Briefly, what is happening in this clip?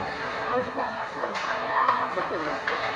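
Ice hockey play in a rink: a steady blur of indistinct, overlapping voices from spectators and players, with several sharp clacks of sticks and puck.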